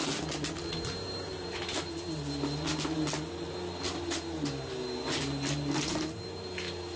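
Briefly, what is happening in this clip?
Bissell upright vacuum cleaner running over a thick rug: a steady motor hum that wavers up and down in pitch.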